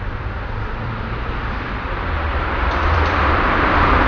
mittags in unterführung, taubengurren aus zahlreichen nestern dazu heftiger strassenverkehr
soundmap nrw - social ambiences - sound in public spaces - in & outdoor nearfield recordings
18 September 2008, 12:48